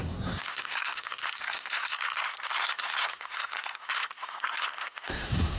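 Rapid crackling and rustling of hands working tomato seedlings into potting compost in thin plastic pot trays. Many small crackles, mostly high in pitch, start about half a second in and stop shortly before the end.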